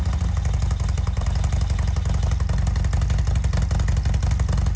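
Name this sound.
motorcycle engine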